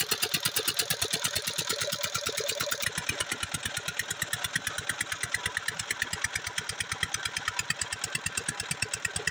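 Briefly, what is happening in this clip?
Single-cylinder Peter stationary diesel engine running steadily with a rapid, even firing beat as it drives a belted centrifugal irrigation pump, with water gushing and splashing from the outlet pipe into a tank.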